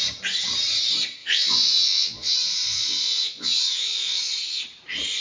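Newborn piglet squealing over and over, loud high-pitched screams of about a second each with short breaks, the distress squeal of a piglet held down for its iron injection.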